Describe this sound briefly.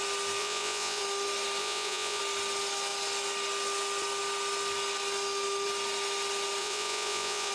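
High-speed spindle of a DIY fixed-gantry CNC router running with a steady whine as a 3/8-inch carbide end mill takes light clean-up passes along a metal block.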